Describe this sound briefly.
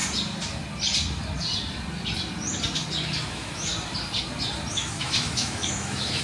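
Many small birds chirping rapidly and continuously over a steady low rumble.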